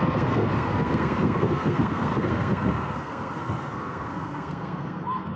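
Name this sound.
wind noise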